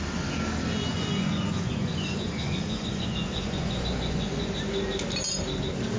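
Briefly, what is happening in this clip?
A vehicle engine running steadily with a low hum that grows gradually louder.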